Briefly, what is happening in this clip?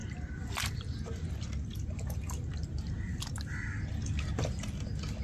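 Ginger, garlic, dried red chillies and onion frying in hot oil.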